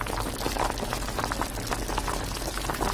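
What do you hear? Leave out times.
Food sizzling and bubbling in oil in a miniature frying pan.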